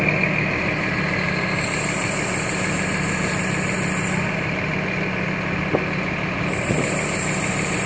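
Crane truck's diesel engine running steadily at idle, a low even hum, with a faint high hiss coming in twice.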